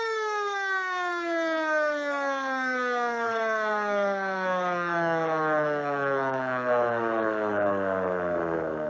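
1940s Federal Electric Model A-5 electric siren winding down from full speed: its single wail falls slowly and smoothly in pitch, softening a little near the end. The long wind-down comes from the heavy cast-iron chopper, spun by an oversized 1/4 HP motor, coasting to a stop.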